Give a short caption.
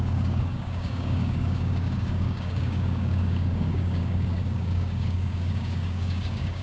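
Engine of a corn harvesting machine running steadily as it cuts standing corn, a constant low hum with machinery clatter over it.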